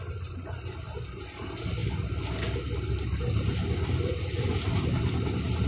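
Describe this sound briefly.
Electrolux LT15F 15 kg top-loading washing machine spinning its basket of wet laundry.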